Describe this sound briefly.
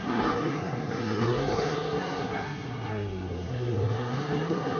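Several stock cars' engines revving hard as the cars race, with many overlapping pitches climbing and dropping as they accelerate and lift off.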